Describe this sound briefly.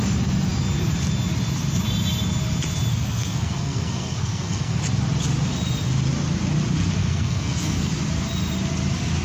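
Background murmur of voices over a steady low rumble, with a few light clicks and taps.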